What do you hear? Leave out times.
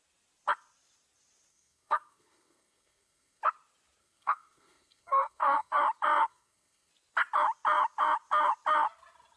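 Turkey calls.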